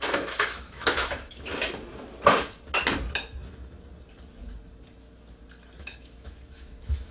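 Cutlery and dishes clinking as a serving utensil scoops pasta from a glass bowl onto a plate. A cluster of sharp clinks comes in the first half, then quieter scraping and light ticks.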